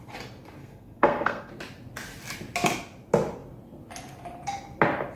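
Kitchen things handled on a countertop: a run of sharp knocks and clatters, with a short ringing tone about three and a half seconds in.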